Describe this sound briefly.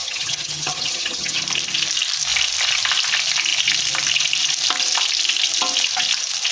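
Chicken pieces deep-frying in hot oil in a wok: a steady crackling sizzle, with a few short scrapes and taps of a metal ladle-spatula against the wok as the chicken is turned.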